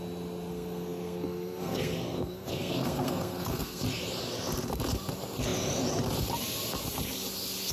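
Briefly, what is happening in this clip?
Vacuum cleaner with a brushroll running over a rug: a steady motor hum under frequent, irregular crunches and crackles as debris hidden in the rug is sucked up.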